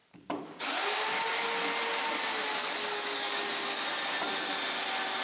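A motor-driven machine switches on about half a second in and runs steadily: a loud, even rushing noise with a faint whine over it.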